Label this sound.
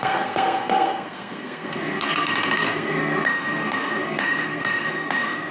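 hammer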